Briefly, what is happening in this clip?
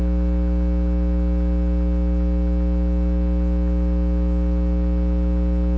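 Steady electrical mains hum: a low, unchanging buzz with a stack of higher overtones above it.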